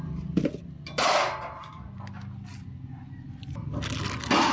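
Metal satellite-dish mounting brackets and tubes clanking and scraping as they are handled and set down on the dish, in four separate knocks: one at the start, a sharp click just under half a second in, another around a second and a half, and one near the end.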